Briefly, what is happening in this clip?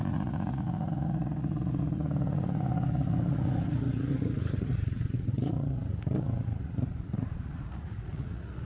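Road traffic passing close by: small motorcycles and cars drive past one after another.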